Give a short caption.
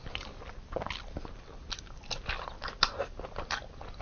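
Close-miked eating sounds: wet chewing and mouth clicks from a mouthful of rice and egg curry, with fingers squishing rice into curry gravy on a metal plate.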